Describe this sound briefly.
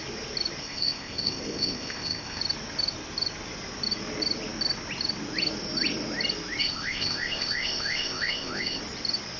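Insect chorus: a steady high trill with a regular chirp pulsing over it throughout.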